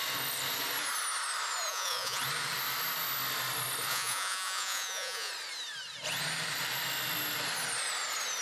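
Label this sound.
power drill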